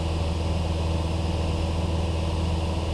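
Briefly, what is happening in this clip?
Cessna 172's single piston engine and propeller droning steadily in level cruise flight, heard inside the cabin.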